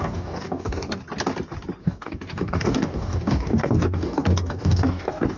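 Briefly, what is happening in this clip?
Freshly landed mackerel flapping and knocking on the boat's deck as they are unhooked, with irregular knocks and rattles of tackle and the fishing line.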